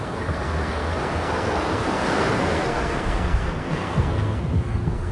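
Small sea waves breaking and washing up a sandy beach at the water's edge: a hiss that swells to a peak about halfway through, then fades as the wash draws back.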